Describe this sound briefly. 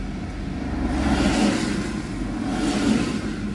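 Road traffic.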